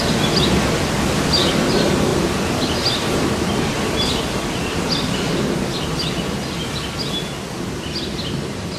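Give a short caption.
Outdoor evening ambience.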